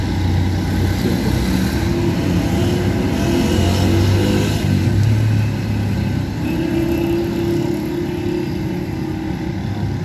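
Street traffic: engines of passing motor vehicles running continuously, loudest around the middle.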